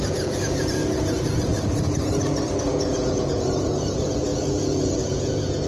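Whine of a New Bright 1:6 Ford F-150 RC truck's electric motor and gears as it drives across grass, with faint shifts in pitch as the truck speeds up and turns.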